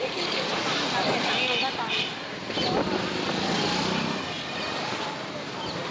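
Busy street ambience: several people's voices talking over passing traffic, with a vehicle engine loudest from about two and a half seconds in for a second and a half.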